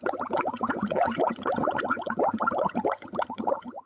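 Bubbling water: a rapid, irregular stream of bubble plops, each a quick rising blip, starting just after the opening and cutting off suddenly at the end.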